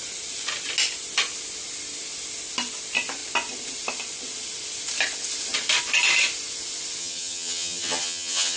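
Wooden spatula stirring sliced onions dry-roasting in a stainless steel kadhai: scattered scrapes and knocks against the pan, busiest about five and a half seconds in, over a steady low hiss.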